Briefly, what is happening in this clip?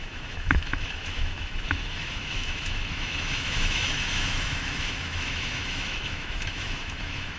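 Mountain bike riding fast down a dirt and gravel trail: tyres rolling and crunching, wind buffeting the helmet microphone, and frequent knocks and rattles as the bike goes over bumps.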